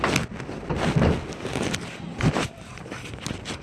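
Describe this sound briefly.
Crackling, scraping handling noise from a concealed recorder's microphone rubbing against clothing, with muffled voices now and then.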